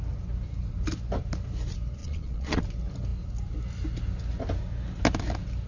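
Scattered light clicks and small rattles as a toggle switch and its wire connectors are handled and the terminals pulled off, over a steady low hum.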